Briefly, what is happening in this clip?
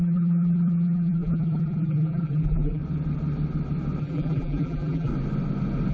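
Honda sportbike engine under way at a steady cruise, heard from on board.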